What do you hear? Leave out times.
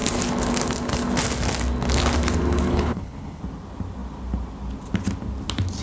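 Plastic food packaging crinkling as it is handled.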